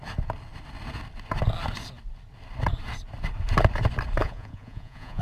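Hands splashing and sloshing in shallow river water, with rustling and scraping knocks close to the microphone and a low rumble; the loudest bursts come about one and a half, three and four seconds in.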